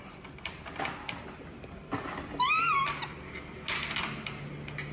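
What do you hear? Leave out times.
Knife and fork clicking and scraping against a ceramic bowl as a ripe mango is peeled and sliced, in scattered short knocks.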